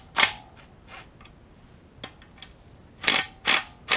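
Sharp metallic clicks from a wrench on the bolts of an LS1 engine's rear cover as they are backed off to take the tension off them. The clicks come singly and in quick pairs, each with a brief ring.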